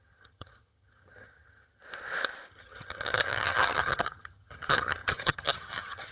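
Handling noise on a small action camera: loud rustling with scattered knocks and scrapes against the camera housing as it is moved about, starting about one and a half seconds in.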